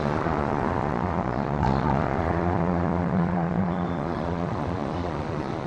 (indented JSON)
{
  "title": "San Jacinto, Albuquerque, NM, USA - Street Sound at the Public Library",
  "date": "2016-10-07 09:30:00",
  "description": "Birds, street, cars, helicopter, and 4th Street Emergency Sirens from nearby Los Griegos Public Library during Friday morning rush hour 9:30 AM. Recorded Mono by Tascam.",
  "latitude": "35.13",
  "longitude": "-106.65",
  "altitude": "1516",
  "timezone": "America/Denver"
}